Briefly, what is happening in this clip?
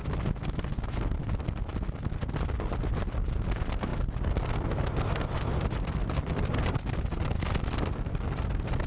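Harley-Davidson V-twin motorcycle running at road speed under heavy wind noise on the microphone, a steady low rumble and rush with no letting up.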